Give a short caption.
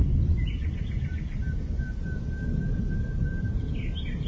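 Parakeet calls.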